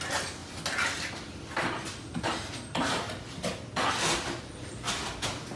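Short clattering and rustling noises, one or two a second, from items and plastic being handled on a kitchen counter.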